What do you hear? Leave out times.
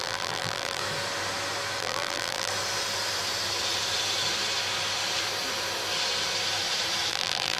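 Vacuum cleaner running steadily with its suction hose pushed into a plastic drain pipe, sucking out loose bits of stone and concrete. A constant hum under an airy rush.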